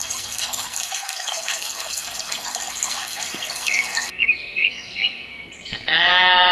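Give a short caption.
Sheep or goats bleating: about six long, wavering bleats in two groups of three, the loudest sound here.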